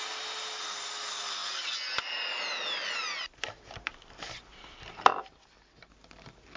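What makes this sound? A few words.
circular saw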